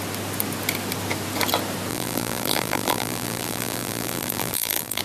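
Side cutters gripping and breaking away the thin metal base cap of an LED filament lamp: scattered small clicks and metallic crunches, with a sharp snap near the end.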